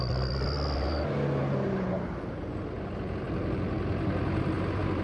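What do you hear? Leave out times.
Several diesel farm tractors driving past one after another, their engines running steadily.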